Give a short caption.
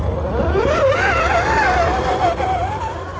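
Electric motor and gears of an RGT EX86100 V2 1/10-scale RC rock crawler whining as it drives over rocks, the pitch wavering up and down with the throttle.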